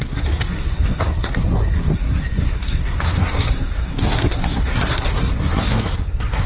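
Downhill mountain bike descending a dirt and rock trail at speed: knobby tyres on the dirt and the bike clattering over bumps and rocks in many quick knocks, over a steady rumble of wind on the microphone.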